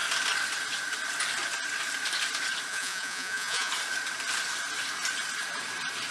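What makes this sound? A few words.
water faucet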